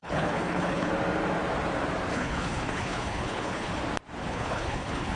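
Steady street noise with the low hum of idling vehicle engines. The sound cuts out briefly just after the start, and again about four seconds in, right after a sharp click.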